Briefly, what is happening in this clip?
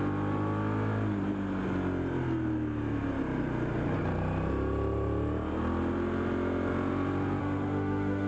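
Aprilia RS 660's 659 cc parallel-twin engine on its stock exhaust, running hard on the road. The revs rise and fall repeatedly as it accelerates and slows.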